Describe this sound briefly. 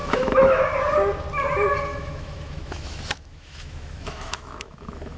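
A pack of hounds baying in overlapping, repeated cries as they run a rabbit.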